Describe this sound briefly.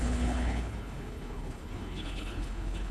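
Heavy diesel truck engine running hard under load while a truck is chain-towed up a steep dirt climb.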